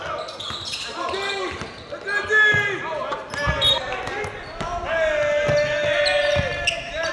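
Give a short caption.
Basketball play on a hardwood gym floor: the ball bouncing and knocking, with short high squeaks now and then, under players' voices calling and shouting through most of it.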